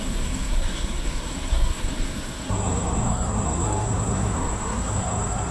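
Outdoor field ambience: insects chirring in a steady high-pitched tone over a low rumble. About three seconds in the background changes abruptly, and the insect tone becomes a smoother, continuous line.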